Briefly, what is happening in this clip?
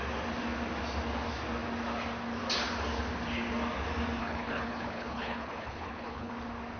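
Shinkansen 700 series train rolling past a station platform: a steady rumble of wheels and running gear with a faint hum.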